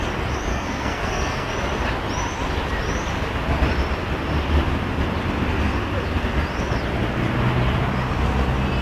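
Steady street traffic rumble, with a faint high chirp repeating two or three times a second during the first few seconds.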